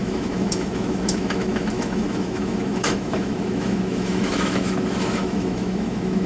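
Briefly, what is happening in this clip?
A knife cutting slowly through a set gelatin pie, with a few sharp clicks of the blade against the metal pie tin.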